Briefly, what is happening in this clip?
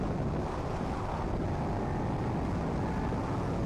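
A motorcycle at riding speed: steady wind rushing over the microphone, with the engine note faintly heard beneath it.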